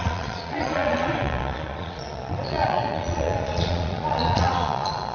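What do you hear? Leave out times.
Volleyball players' voices calling and talking, echoing in a large gym, with scattered sharp knocks and thuds from the ball being hit and landing on the hardwood court.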